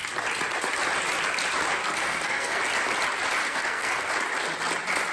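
Audience applauding: clapping that builds quickly and holds steady and loud.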